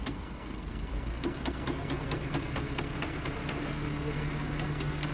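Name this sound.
crane truck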